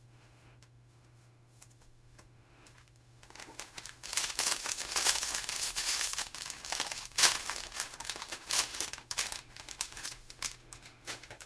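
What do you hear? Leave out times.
Plastic foil wrapper of a 2021 Bowman baseball card pack being torn open and crinkled by hand, in two bouts of dense crackling.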